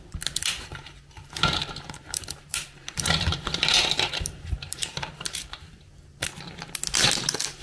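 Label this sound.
plastic wrapping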